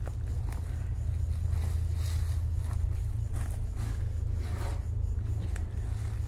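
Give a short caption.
Hands working loose soil, dry leaves and plastic while planting a seedling: irregular rustles and crackles over a steady low rumble.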